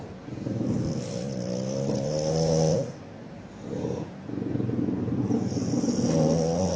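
French bulldog growling at a house gecko perched on its nose: two long growls of about two and a half seconds each, with a short one in between.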